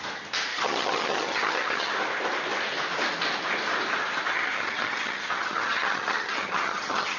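Audience applauding: many hands clapping, breaking out all at once and going on steadily.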